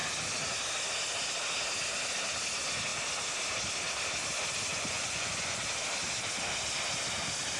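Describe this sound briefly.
Two New Zealand Railways steam locomotives, J class 4-8-2 No. 1234 leading Ka class 4-8-4 No. 945, hauling a passenger train past at speed: a loud, steady rush of locomotive and running-gear noise.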